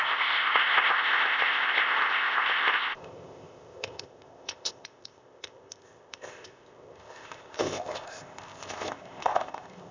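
A loud burst of hiss-like noise that starts and stops abruptly and lasts about three seconds. A run of about a dozen sharp clicks follows, then rustling footsteps in grass near the end.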